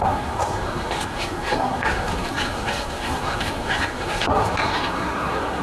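Rolling pin rolling out a small ball of wheat dough into a roti: soft rubbing with a few light knocks, the loudest about four and a half seconds in.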